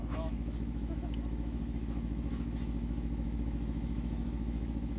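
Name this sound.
engine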